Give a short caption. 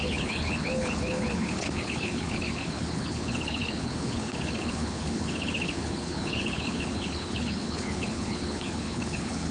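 Outdoor birdsong.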